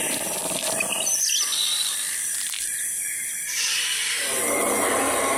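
Bird calls and chirps over a steady high insect chirring, with a sharp click a little under three seconds in.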